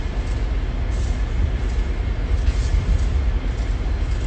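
Metra EMD F40PH diesel-electric locomotive standing at the platform with its 16-cylinder two-stroke diesel running, a steady deep engine rumble.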